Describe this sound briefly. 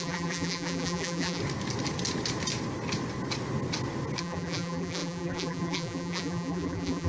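Marker tip dabbing on a paper-and-chipboard layout.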